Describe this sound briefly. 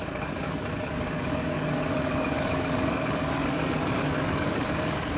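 Diesel engine of a BharatBenz tanker truck running steadily at low revs as the truck creeps forward and turns.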